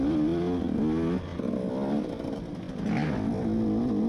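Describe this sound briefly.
KTM 125 two-stroke dirt bike engine heard on board, revving up and down again and again as the throttle is opened and closed. The pitch rises and falls with each burst.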